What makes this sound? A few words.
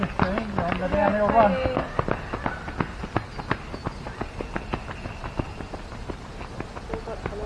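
footsteps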